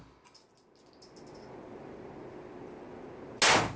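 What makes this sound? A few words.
pistol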